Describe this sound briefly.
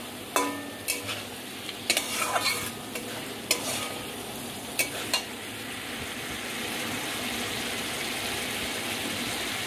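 A flat metal spatula scraping and clanking against a metal kadai as potatoes in spice paste are stirred, over a steady sizzle of the masala frying in oil: the paste is being fried down until it dries and starts to release oil. The scrapes and clanks come irregularly.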